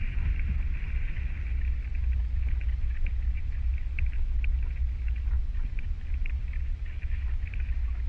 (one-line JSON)
{"title": "Kranenburgweg, Den Haag - hydrophone rec in the shore", "date": "2009-05-10 20:21:00", "description": "Mic/Recorder: Aquarian H2A / Fostex FR-2LE", "latitude": "52.09", "longitude": "4.27", "altitude": "8", "timezone": "Europe/Berlin"}